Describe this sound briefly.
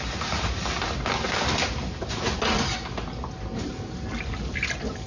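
Vienna malt poured from a bag into the hot water of a brew-in-a-bag kettle while mashing in.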